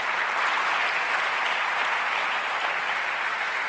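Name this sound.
applause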